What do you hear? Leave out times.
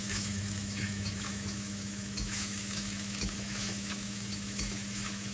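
Red curry paste with paprika and sugar frying in oil in a nonstick wok, sizzling with many small crackles while a spatula stirs and scrapes it around the pan. The paste is being fried at medium heat until fragrant, with a steady low hum underneath.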